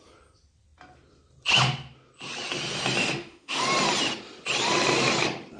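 Hand drill spinning a #4 ORX Plus / Bar Champ chamfer tool against the end of a hardened steel rod (about 50 to 55 hardness). A short burst comes first, then three cutting runs of about a second each, with a motor whine that rises and falls. The cut is jumpy, and a burr is left on the rod.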